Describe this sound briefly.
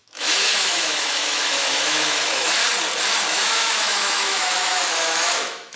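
Electric drill with a 10 mm bit boring into a wooden chair frame.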